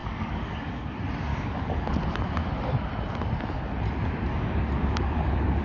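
Steady low wind rumble on the microphone outdoors, with a few faint footstep clicks on pavement.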